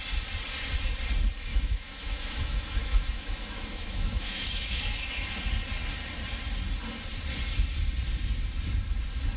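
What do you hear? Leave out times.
Isle of Man Railway Beyer Peacock 2-4-0 tank engine hissing steam steadily.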